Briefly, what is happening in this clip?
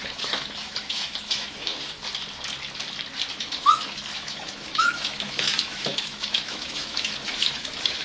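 A litter of Gordon setter puppies lapping and smacking at soft food from a shared dish, a steady wet crackle as they eat their first solid food.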